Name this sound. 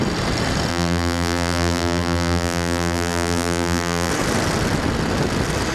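model airplane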